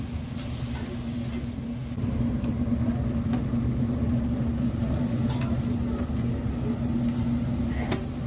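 Food sizzling on a hot steel hibachi griddle, with a few clinks of metal spatulas against the plate over a steady low hum. The sizzling gets louder about two seconds in.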